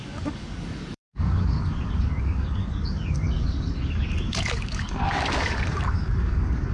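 Water sloshing and splashing in the shallows as a fish held by the jaw is let go and kicks away, loudest about five seconds in, over a steady low rumble with faint high chirps.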